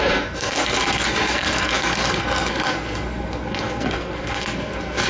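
Plastic zip-top bag rustling and crinkling as raw chicken breasts are pulled out of it and handled with gloved hands, with one sharp knock just after the start.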